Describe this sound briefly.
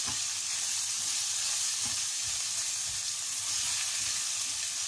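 Chicken pieces sizzling steadily in hot oil in a metal pan while being stirred with a wooden spatula, with a few soft knocks of the spatula against the pan.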